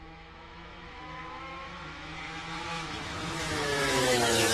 Moto grand Prix ... Free practice one ... International Pit Straight ... Silverstone ... open lavaliers on T bar ...